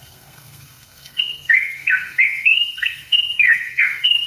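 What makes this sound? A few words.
bulbul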